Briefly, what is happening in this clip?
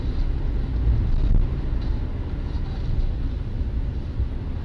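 Steady low rumble of a moving vehicle: road and engine noise, with no distinct impacts or tones.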